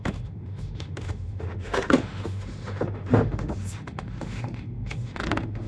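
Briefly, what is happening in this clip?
Packaging being handled and opened: irregular tearing, crinkling and scraping with a few sharp knocks, over a steady low hum.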